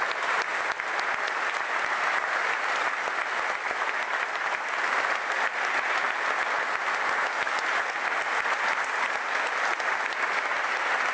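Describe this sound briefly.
Audience applauding, a dense, steady clatter of many hands clapping that holds at the same level without letting up.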